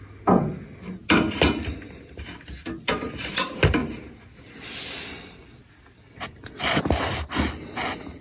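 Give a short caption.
Irregular rubbing and scraping with a few sharp knocks as hands and a screwdriver work against the oven's sheet-metal underside and wiring.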